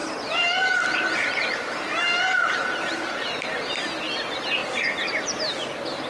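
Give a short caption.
Birds calling at dawn: many overlapping chirps and whistles.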